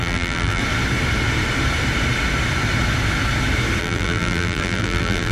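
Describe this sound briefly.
Air Tractor 502's Pratt & Whitney PT6A turboprop engine and propeller running steadily in flight, heard from inside the cockpit.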